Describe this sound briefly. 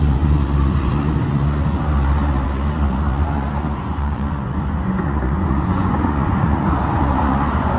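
A Metrolink commuter train of bilevel coaches and a diesel locomotive running past on the track.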